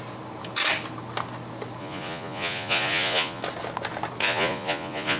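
Plastic clicks and knocks from a Canon Selphy CP510 photo printer being handled and its ink cassette slid out. There is one sharp clack about half a second in, then several lighter clicks later on, over a faint steady hum.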